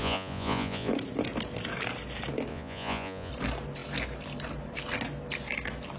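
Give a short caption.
Hard ice being bitten and chewed, a rapid, irregular string of sharp crunches with no let-up.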